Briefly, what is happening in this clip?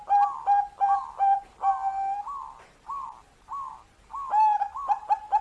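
Zebra doves (Thai 'Bangkok' perkutut) cooing in the 'keok, kok kok kok' style.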